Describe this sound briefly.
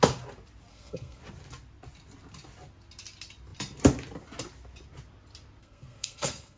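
A cardboard box being opened and handled on a counter: scattered knocks and taps as the flaps are folded back and the contents touched.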